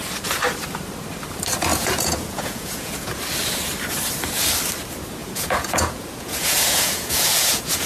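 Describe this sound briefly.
Hands rubbing and smoothing paper onto the pages of an old book. It is a soft, scratchy swishing that comes and goes in short strokes, with a few light taps.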